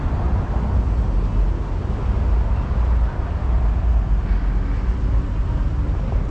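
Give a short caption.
City street traffic heard while riding among cars: a steady low rumble of vehicles with no single sound standing out.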